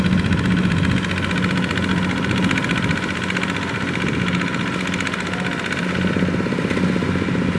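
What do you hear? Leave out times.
Single-cylinder diesel engine of a two-wheel walking tractor running steadily under load in mud.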